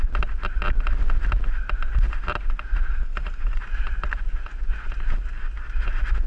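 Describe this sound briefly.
Wind rumbling on a helmet-mounted camera's microphone as a mountain bike rides fast along a dirt singletrack, with the bike rattling over the bumps.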